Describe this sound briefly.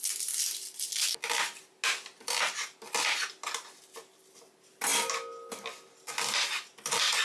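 Kitchen knife cutting onions on a wooden cutting board: irregular knocks of the blade hitting the board.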